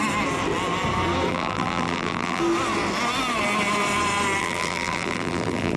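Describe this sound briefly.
Several radio-controlled racing boats running flat out together, their high-pitched motors overlapping and wavering up and down in pitch as they race.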